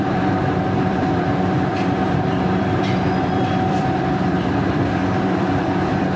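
Gas stove burner running under a covered pan of simmering fish curry: a steady rushing noise with a constant low hum, and a few faint pops.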